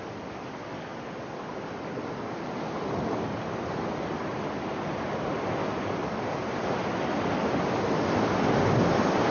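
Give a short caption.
Ocean surf breaking and washing around shoreline rocks.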